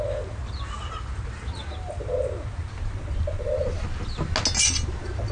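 A dove cooing, soft low coos repeated every second or so. Near the end comes a brief sharp clatter of a steel rule being picked up.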